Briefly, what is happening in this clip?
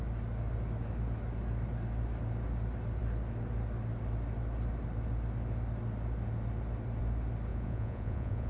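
Steady low hum and rumble of room noise that does not change.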